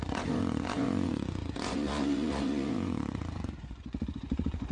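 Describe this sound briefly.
Husqvarna 701 Supermoto's single-cylinder engine idling.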